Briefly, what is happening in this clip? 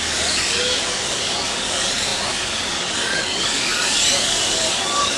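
High-pitched whine of 1/8-scale Kyosho Hang-On Racer electric RC motorcycles racing, the pitch rising and falling over and over as the bikes accelerate and slow through the corners.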